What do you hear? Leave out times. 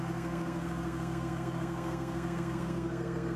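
Challenger ultralight aircraft's engine and propeller running steadily in cruise flight: a constant drone with no change in power.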